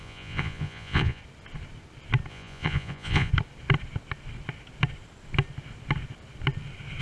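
Footsteps on an asphalt path, about two steps a second, each a sharp thump carried through a chest-mounted camera. A faint steady high buzz sits behind them.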